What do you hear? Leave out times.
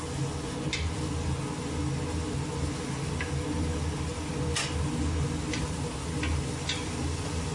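Wooden spoon knocking and scraping against the inside of an aluminium pressure-cooker pot as meat is stirred: about a dozen irregular sharp taps.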